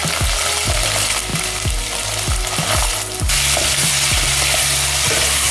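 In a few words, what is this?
frying meat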